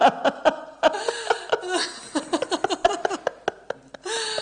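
Women laughing in rapid, choppy bursts, with a breathy drawn-out laugh about four seconds in.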